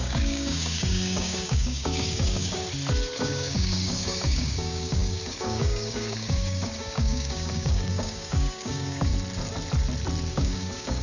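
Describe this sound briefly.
Beef steak sizzling in beef tallow in a small cast-iron plate on a single gas burner, a steady frying hiss.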